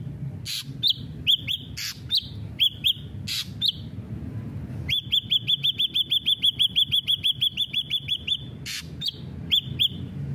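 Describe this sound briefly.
Ashy drongo singing vigorously.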